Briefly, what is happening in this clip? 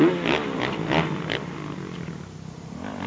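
Motocross bike engine revving up and down as the rider works the throttle through the jumps, its pitch rising and falling again and again.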